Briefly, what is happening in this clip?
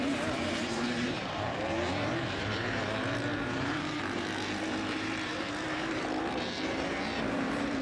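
Several vintage motocross motorcycles racing, their engines revving up and down over one another.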